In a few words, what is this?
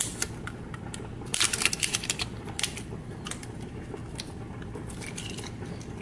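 jar seal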